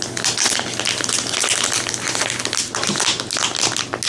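Plastic wrapper of a One Piece card game booster pack crinkling in the hands, a run of irregular sharp crackles as fingers twist and work at its top to open it.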